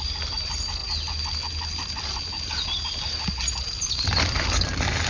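A dog lapping water from a tap's stream in quick, even laps, about five a second, which stop about four seconds in. A steady high thin tone and a few faint bird chirps sound behind it.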